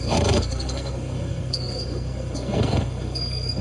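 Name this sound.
horse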